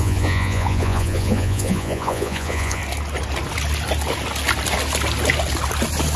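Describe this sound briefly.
Shallow creek water trickling over stones as several dogs wade through it, with scattered small splashes and a steady low rumble underneath.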